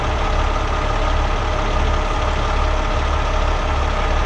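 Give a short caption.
Heavy rotator tow truck's diesel engine running steadily while its boom holds a burned fuel tanker wreck aloft.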